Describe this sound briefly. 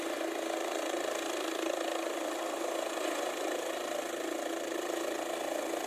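Helicopter's turbine engine and rotor running steadily, a constant mechanical drone with a steady tone and higher whine above it.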